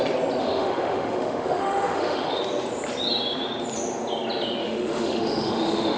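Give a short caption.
Small birds chirping in short, repeated calls over a steady low background hum.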